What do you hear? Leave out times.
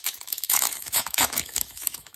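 Crimped wrapper of a Topps Allen & Ginter baseball card pack crinkling and tearing as it is ripped open by hand.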